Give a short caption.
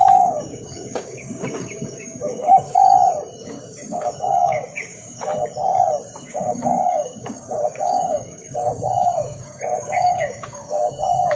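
Dove cooing.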